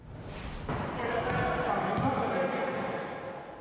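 Indoor basketball game: ball bouncing and players' voices echoing in a sports hall, with a laugh about two seconds in.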